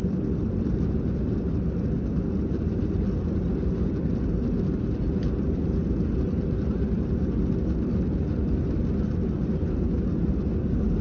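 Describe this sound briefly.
Airbus A320-200's twin jet engines at takeoff thrust, heard inside the cabin from a seat behind the wing: a loud, steady, deep rumble mixed with the roar of the wheels rolling down the concrete runway.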